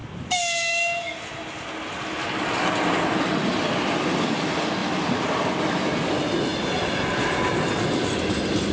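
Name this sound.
freight train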